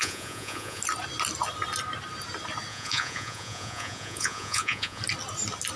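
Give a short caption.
Eating by hand: fingers mixing rice with fish curry on a plate, and chewing, heard as faint, irregular wet clicks and smacks.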